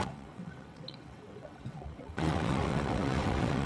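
Steady background hiss and low hum of a room, with no speech. It drops away abruptly for about two seconds, with a couple of faint ticks, then comes back.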